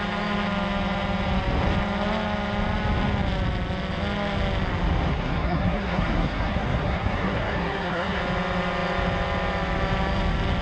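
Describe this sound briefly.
DJI Phantom quadcopter's four electric motors and propellers buzzing in flight, heard close up from the camera the drone carries. The pitch of the whine shifts up and down as the motors speed up and slow to steer.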